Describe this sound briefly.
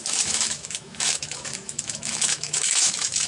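Clear plastic packaging wrap crinkling and crackling as it is handled and cut open with scissors, with a few louder knocks in between.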